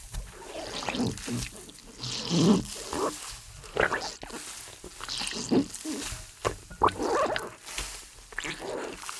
20180429 Squeezing a big, wet sponge
gurgle, monster, onesoundperday2018, slime, sponge, squash, vocal-like, water, wet